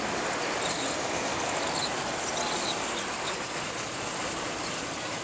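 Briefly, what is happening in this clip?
Standard Gauge tinplate toy train running on three-rail track: a steady rolling rattle of wheels and motor, with a few brief high squeaks.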